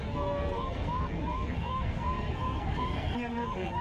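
Police vehicle siren in a fast yelp, its pitch rising and falling about three times a second without a break, over the chatter of a crowd.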